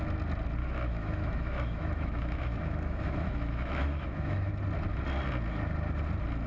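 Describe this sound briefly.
Small racing-kart engine idling steadily, heard up close from on board, a continuous low rumble with no revving.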